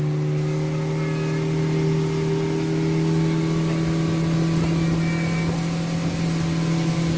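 Small tour boat's motor running at a steady cruising pitch, a continuous low hum while the boat moves through the water.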